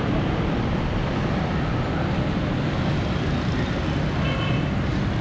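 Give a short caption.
A small motorcycle running with steady engine and road noise while riding through city traffic, with surrounding vehicles' horns tooting briefly many times, about a dozen short honks scattered through.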